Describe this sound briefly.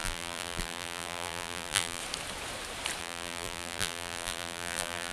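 Walking along a wet, muddy forest trail.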